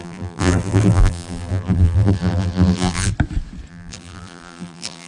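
Irregular knocks and low thumps on a small fishing boat, several in quick succession over the first few seconds, then quieter bumps.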